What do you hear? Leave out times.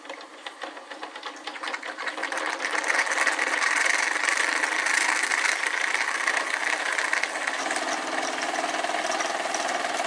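Wilesco D16 toy steam engine started by a flick of the flywheel, its exhaust beats coming as separate knocks that quicken.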